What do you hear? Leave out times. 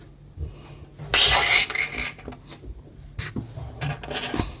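Handling of a small rock.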